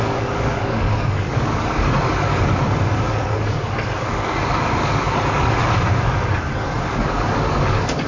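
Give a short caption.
Big truck's engine running and road noise as it drives off the ferry ramp, heard from inside the cab, with a steady low hum.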